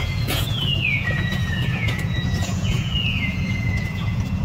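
A bird calling about four times, each call a thin whistle that slides down and then holds a steady note, over a low steady background rumble.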